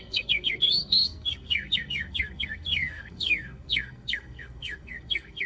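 A man whistling a bird imitation with his lips: a quick run of short chirps, about three or four a second, most sweeping sharply down in pitch, with a couple of rising, held notes about half a second in.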